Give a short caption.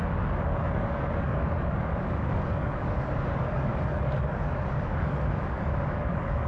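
Steady outdoor background noise: a low rumble with a faint steady hum, even throughout with no distinct events.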